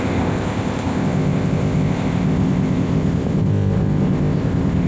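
A motor vehicle engine running nearby, a low hum of shifting pitch that grows louder toward about four seconds in and then eases off.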